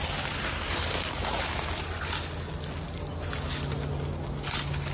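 Birds calling outdoors over the crackle and rustle of footsteps moving through brush, with one sharp snap about three-quarters of the way through.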